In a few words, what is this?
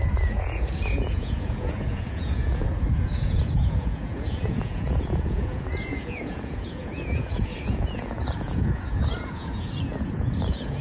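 birds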